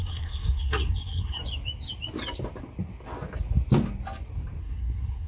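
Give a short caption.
Hard plastic battery case knocking as it is handled and turned over on the table: three knocks.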